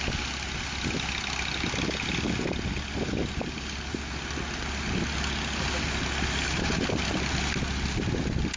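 Engines of old farm tractors running at low speed as they drive slowly past, a steady low hum with irregular low thumps. Two short sharp clicks come near the end.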